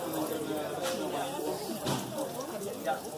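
Overlapping background chatter of several people talking at once, with no single clear voice, and one short knock about halfway through.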